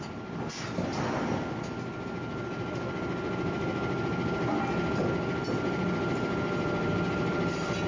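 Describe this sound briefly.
Steady drone of heavy forge machinery running.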